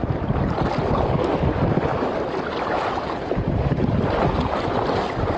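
Steady wind buffeting the microphone, over small waves lapping and splashing in the shallows.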